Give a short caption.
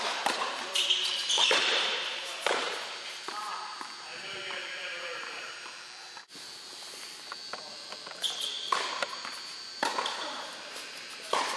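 Tennis rallies on an indoor court.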